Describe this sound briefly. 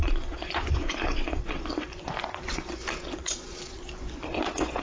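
Close-miked ASMR mouth sounds of eating Korean black-bean-sauce instant noodles.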